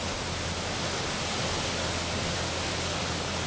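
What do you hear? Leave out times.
Steady rushing noise aboard a cruise boat under way: the churning propeller wake behind the stern over a low, even engine hum.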